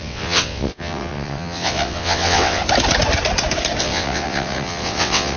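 Domestic pigeons cooing, with a fast scatter of wing flaps and claps from about two seconds in as a pigeon lands among the flock.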